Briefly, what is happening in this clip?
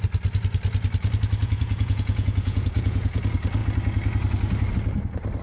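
Polaris Sportsman 570 ATV's single-cylinder four-stroke engine running steadily with a fast, even beat.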